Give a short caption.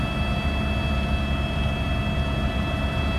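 Helicopter in flight, its rotor and turbine engine running steadily: a loud low drone with several constant high whining tones over it.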